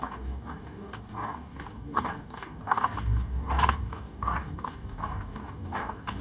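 A 3D-printed plastic gear-driven propeller being turned backwards by hand to wind its rubber band motor: a run of soft, faint clicks, two or three a second.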